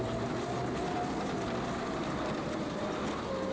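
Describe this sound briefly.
Car driving through deep floodwater, heard from inside the cabin.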